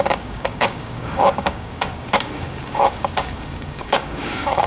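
A new oil filter being hand-tightened with a gloved hand and a microfiber towel: about a dozen scattered sharp clicks and a few short rubbing, scraping sounds of glove and towel against the filter.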